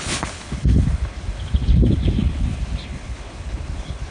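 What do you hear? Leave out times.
Handheld phone microphone picking up low thumping rumbles from wind and footsteps through grass.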